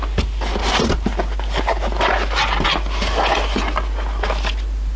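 Cardboard boxes and packaging handled by hand: an irregular run of light rustles, scrapes and soft knocks.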